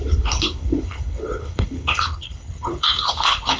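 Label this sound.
chewing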